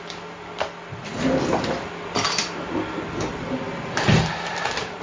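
Brewing gear being handled at the stove: a few light clicks and rustles, then one sharp knock about four seconds in.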